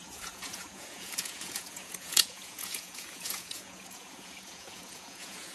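Small stream trickling over rocks, with scattered clicks, knocks and rustles as hands move stones and dry bamboo leaves in the streambed; the sharpest knock comes about two and a half seconds in.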